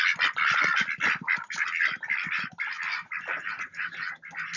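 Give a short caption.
Ducks and chickens calling while a herding dog moves them.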